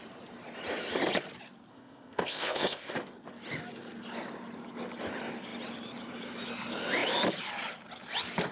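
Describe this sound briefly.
Radio-controlled monster truck driving on a dirt course: its motor and drivetrain whine rises and falls as it speeds up and slows. Several sharp thumps and knocks come as it hits ramps and lands jumps.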